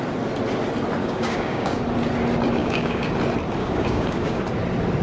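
Electric commuter train standing at the platform with its doors open: a loud, steady rush and hum of its equipment, with a held tone about two seconds in that lasts a second and a half, and scattered clicks.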